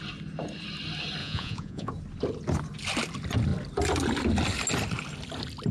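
A largemouth bass being landed into an aluminum jon boat. Water splashes at first, then a run of sharp knocks and clatters on the aluminum hull as the landing net is grabbed and the dripping fish is lifted aboard.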